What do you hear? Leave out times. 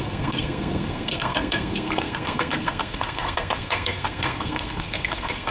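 Phillips screwdriver driving a mounting screw into a hard drive held in a steel drive cage: a run of faint, irregular metallic clicks and ticks as the screw turns.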